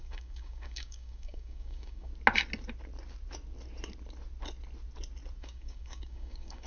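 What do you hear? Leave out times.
Close-miked chewing and biting of orange chicken.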